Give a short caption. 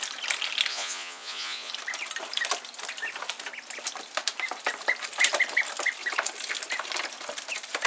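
Ducklings peeping in clusters of short, high chirps, over many small clicks and splashes of their bills dabbling in the water tray.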